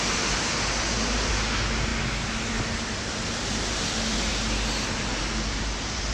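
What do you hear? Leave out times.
Rain drumming on a clear plastic umbrella canopy overhead makes a steady hiss, with low city traffic rumbling underneath.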